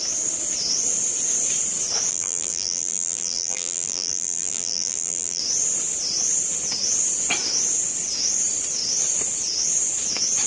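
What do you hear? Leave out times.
High-pitched forest insect chorus, a continuous shrill drone that swells and fades in a steady, even pulse.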